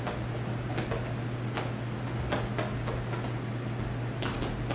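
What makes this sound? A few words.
cat paws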